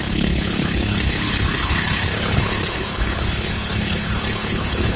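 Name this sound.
brush cutter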